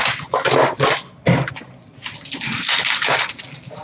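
Trading card pack wrapper being torn open and the cards handled: a run of irregular rustles and scrapes, loudest about a second in and again near three seconds.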